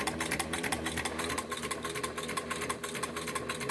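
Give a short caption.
Singer 31-15 industrial lockstitch sewing machine, on a servo motor, sewing through leather.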